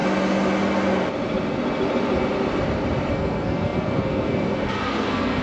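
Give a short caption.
Ford Ranger four-wheel drive towing a caravan across soft sand, its engine running under load with a steady hum, mixed with tyre and wind noise on an outside-mounted camera.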